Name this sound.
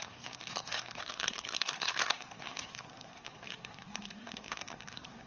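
plastic bag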